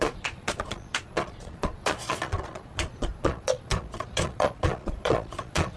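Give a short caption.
A plastic tumbler and hands striking a granite countertop in a cup-game rhythm.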